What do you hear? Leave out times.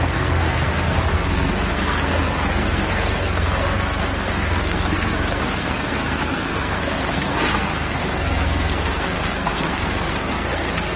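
Jeep Wrangler's engine running at low revs as it crawls over a rock ledge, a low rumble that rises and falls, over the steady rush of a flowing stream.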